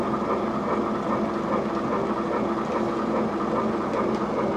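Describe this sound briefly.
Bread machine running, its motor turning the kneading paddles with a loud, steady mechanical drone that starts and stops abruptly.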